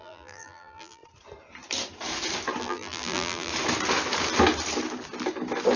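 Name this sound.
vacuum cleaner housing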